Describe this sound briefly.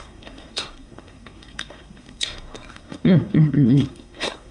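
Close-miked mouth sounds of a person eating barbecue-sauced grilled pork chop: irregular wet smacks and clicks of biting and chewing.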